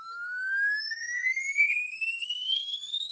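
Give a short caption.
A logarithmic sine sweep played by a smartphone's speaker through a handmade wooden back-loaded horn station.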